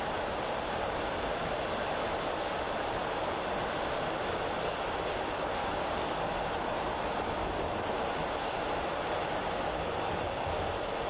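A TTC Bombardier T1 subway car running along the line, heard from inside the car: a steady, loud noise of wheels on rail and running gear that holds even throughout.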